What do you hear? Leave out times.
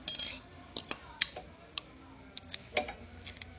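Scattered metallic clicks and clinks from handling a Honda Scoopy's front disc-brake caliper as it is worked off the brake disc and lifted away.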